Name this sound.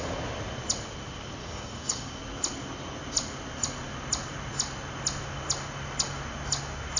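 bird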